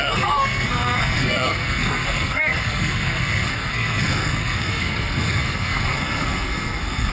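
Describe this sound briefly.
Wind buffeting the microphone over the water noise of a Hobie sailboat under way.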